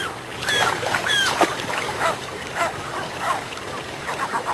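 Gulls calling again and again, short calls that bend in pitch, over the steady noise of fast river water running through rapids.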